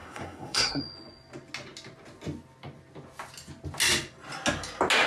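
Steel tape measure being handled: a sharp click with a thin ringing tone about half a second in, then three loud, short rasping noises near the end as the tape blade is run out and let back into its case.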